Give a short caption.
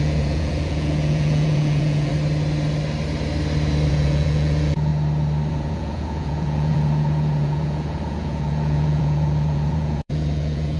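Single-engine light aircraft's piston engine and propeller, a steady cruise drone heard inside the cockpit.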